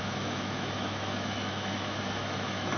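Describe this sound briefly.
Metal lathe running under power while a single-point tool cuts an 8 TPI screw thread: a steady machine hum with gear whine.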